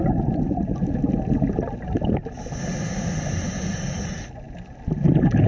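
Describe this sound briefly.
Scuba diver breathing through a regulator underwater.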